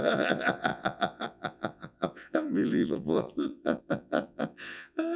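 A man laughing in quick, rapid bursts, then a short steady held tone near the end.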